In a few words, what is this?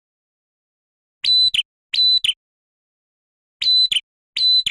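tailorbird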